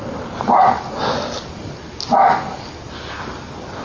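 A dog giving two short, faint barks, about a second and a half apart.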